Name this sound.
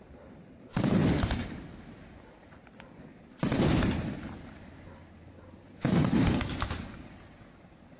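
fireworks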